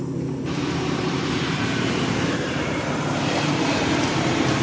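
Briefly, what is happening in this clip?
An engine running steadily.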